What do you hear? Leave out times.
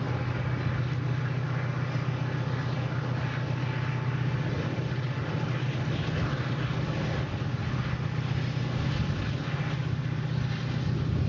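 Diesel freight locomotives running at a steady pace, a constant low engine drone over a broad rumble from the train.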